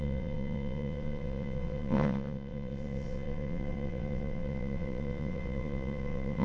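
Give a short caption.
Caterpillar 926M wheel loader's diesel engine running steadily under load while pushing a snow plow along the road: a low rumble with a steady whine of several tones.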